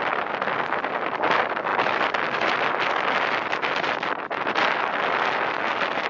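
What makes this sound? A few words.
wind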